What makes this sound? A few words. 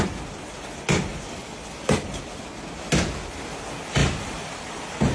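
knocking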